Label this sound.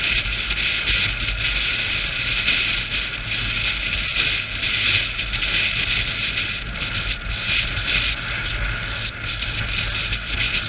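wind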